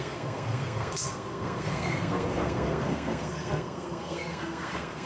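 Ride noise inside a Siemens Combino D2-class low-floor tram on the move: a steady rumble of wheels on rail, a little louder in the middle, with one short high-pitched sound about a second in.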